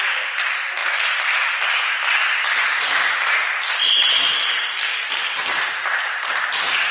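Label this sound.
crowd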